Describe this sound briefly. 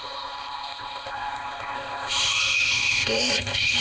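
A small motorized hockey-shooting mechanism runs and clatters.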